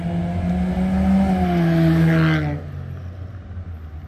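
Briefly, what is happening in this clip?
Hyundai i20's 1.2-litre petrol engine through a custom valvetronic exhaust as the car accelerates past.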